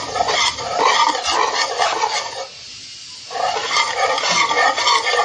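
A utensil stirring and scraping a thick flour paste in a bowl as coconut water is worked in a little at a time. The strokes are rough and irregular, with a pause of about a second near the middle.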